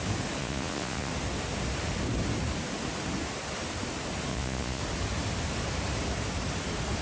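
Steady rush of a large waterfall crashing into its plunge pool, heard up close.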